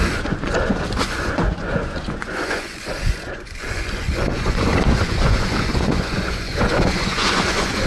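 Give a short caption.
Mountain bike descending a dirt forest trail at speed.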